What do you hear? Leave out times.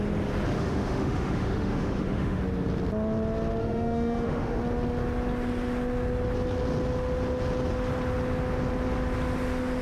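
Suzuki Hayabusa's inline-four engine running under way, heard over heavy wind rush on the microphone.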